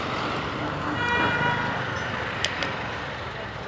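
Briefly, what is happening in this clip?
Road traffic rumbling steadily.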